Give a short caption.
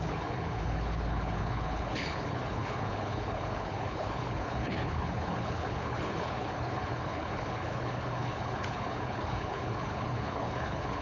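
Steady hum of a wall-mounted air conditioner running, with a few sharp clicks.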